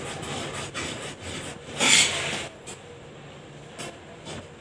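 Scissors cutting through saree cloth, a rasping, rubbing sound with fabric rustling, loudest about two seconds in, followed by a few short clicks.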